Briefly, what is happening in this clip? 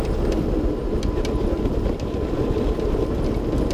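A Mack Granite snowplow truck plowing at speed. For the first part, snow and wind rush loudly past a microphone mounted outside beside the plow, with scattered ticks.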